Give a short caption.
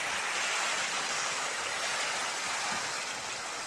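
Steady wash of surf and water on a shoreline, swelling louder a few times as waves come in.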